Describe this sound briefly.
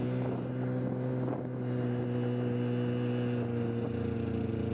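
A motor vehicle's engine running steadily.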